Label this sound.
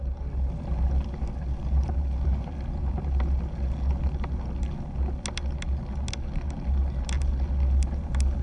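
bicycle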